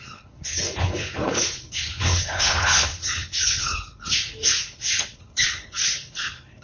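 A bird giving a rapid series of short, sharp chirping calls, about two to three a second, starting about half a second in and running on with no low cooing.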